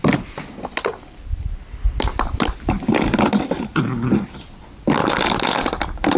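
Empty plastic water bottle crackling and crunching as two puppies bite and chew it: a few separate cracks at first, then a dense run of crunching over the last two and a half seconds.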